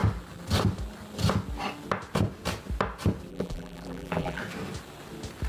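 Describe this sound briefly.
Kitchen knife chopping white onion on a cutting board.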